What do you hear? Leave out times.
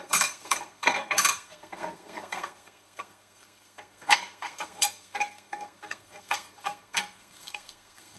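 Steel clutch plates and friction discs of a Mercedes 722.3 automatic transmission's reverse-gear clutch pack being slid one after another into the splined housing, with repeated light metallic clinks and scrapes.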